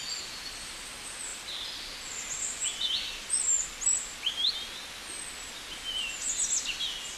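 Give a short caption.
Several birds chirping and calling, short rising and falling chirps in quick succession over a faint steady hiss.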